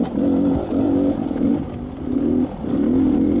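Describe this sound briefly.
Dirt bike engine being ridden on the throttle, its pitch rising and falling as the rider opens and closes the throttle.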